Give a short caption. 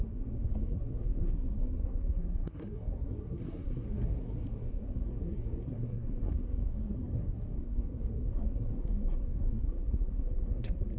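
A steady low rumble with a few sharp clicks here and there.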